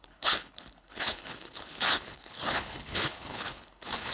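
Clear plastic polybag crinkling in about six short, irregular bursts as it is handled and opened to get a jacket out.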